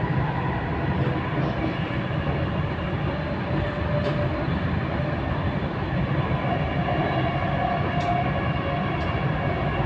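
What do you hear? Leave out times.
Dubai Metro train running between stations, heard from inside the carriage: a steady rumble of wheels on rail with a faint steady whine over it.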